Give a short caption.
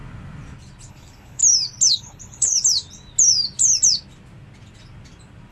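White-eye (pleci) singing in the ngalas style.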